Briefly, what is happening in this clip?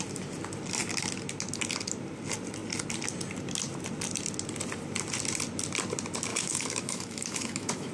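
Cardboard box and paper contents being handled.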